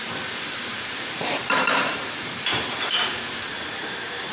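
Merguez sausages sizzling steadily in a frying pan in their own fat. A utensil clicks against the pan four times, two close together about one and a half seconds in, then two more about a second later.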